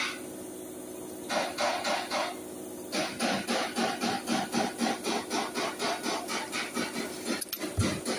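Hand ratchet with a socket working a wheel lug nut, clicking in quick rhythmic strokes of about four to five a second. There are two short runs, then a steady run from about three seconds in that stops just before the end.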